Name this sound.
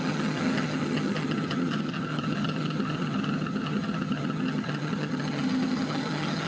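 snowmobile engine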